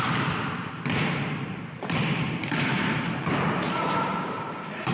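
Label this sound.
basketball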